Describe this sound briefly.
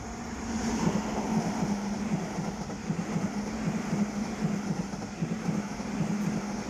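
Hokuso 7800-series electric commuter train passing close by: a loud, steady rush of wheels on rails and running gear.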